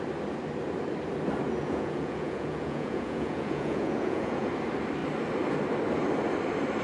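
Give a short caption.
Nagano Electric Railway 8500-series train heard from inside the car while running: a steady rumble of wheels on rails.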